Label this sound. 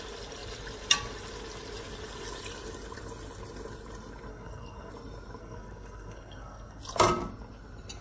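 ladle and pot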